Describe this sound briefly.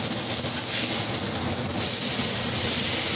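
Smashed ground beef patties sizzling on a hot cast iron griddle. A metal spatula scrapes briefly against the griddle a few times as the patties are flipped.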